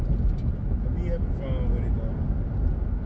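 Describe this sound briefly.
Steady engine and road noise heard inside the cabin of a Chevrolet Tahoe PPV driving on city streets, mostly a low rumble.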